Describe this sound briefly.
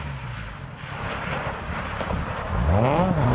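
Volvo 940 rally car on a gravel hillclimb, its engine revving up and falling back again and again through gear changes as it drives hard up the course.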